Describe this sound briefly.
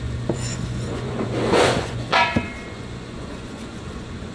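Cleaver slicing braised pig's trotters (jokbal).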